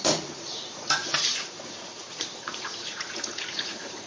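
Rice being tipped into a pot of boiling yakhni (meat stock): splashing and bubbling liquid with a few metal knocks against the pot, the loudest just after the start.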